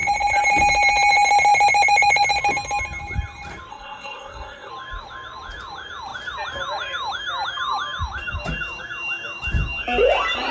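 Several weather alert radios sounding their alarms at once for a newly received warning: a rapidly pulsing alarm tone for about four seconds, then fast warbling siren-like alert tones, with more rising sweeps joining in near the end.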